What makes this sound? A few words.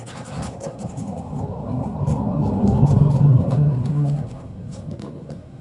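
pen on paper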